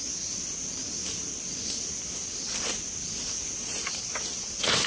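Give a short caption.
Steady high buzzing of forest insects throughout, with occasional knocks.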